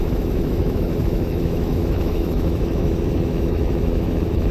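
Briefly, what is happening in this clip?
Helicopter in flight: a heavy, steady rotor and engine rumble.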